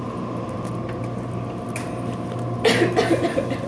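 Light typing on a laptop keyboard, faint scattered key taps over a steady electrical hum, with one short louder noise about three seconds in.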